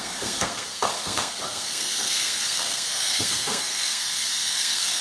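A steady hiss with several soft, short thumps in the first few seconds: children's bare feet and a small football on a tiled floor.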